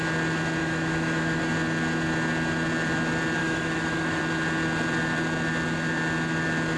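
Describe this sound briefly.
Steady cabin noise of an Airbus A320-232 in flight: the constant drone of its IAE V2500 turbofan engines and rushing airflow, with several low steady hum tones.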